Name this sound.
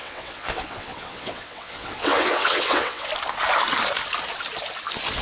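reeds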